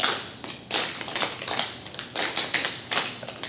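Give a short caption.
Clogging taps on several dancers' shoes striking and brushing a hard floor, in a repeating rhythm of quick clusters of clicks.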